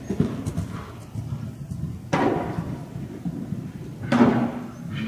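Horse cantering on soft arena footing: dull, uneven hoofbeats, with two louder thuds about two and a half and four and a half seconds in.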